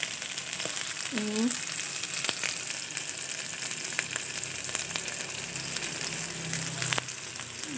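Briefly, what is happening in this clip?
Shredded chicken with chillies and seasoning sizzling in hot oil in a stainless-steel pan, stirred with a metal spatula that scrapes and clicks against the pan over and over.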